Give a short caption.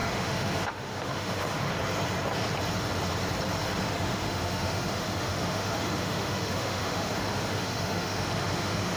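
Hot-air SMD rework station blowing a steady rush of hot air through its nozzle onto a phone circuit board, reflowing a chip in flux paste.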